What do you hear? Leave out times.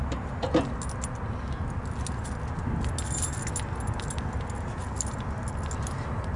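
Keys jangling, with scattered metallic clicks and rattles of a padlock and a steel box lid being worked, over a steady low rumble.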